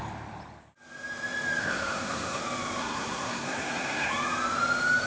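Police siren wailing, its pitch sliding slowly down and then rising again. It starts about half a second in.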